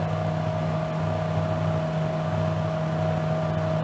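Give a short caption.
X-axis stepper motor of a CNC-converted PM-25MV milling machine driving the table along its leadscrew at a steady rate during the homing cycle, a steady whine over a low hum.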